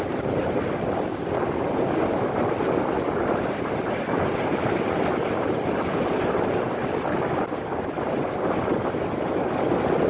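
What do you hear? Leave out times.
Ocean surf breaking and washing up the beach, mixed with steady wind noise on the microphone.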